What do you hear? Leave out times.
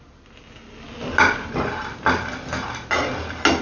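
A perforated steel spatula stirring peanuts roasting in a pan, scraping the pan and clattering through the nuts.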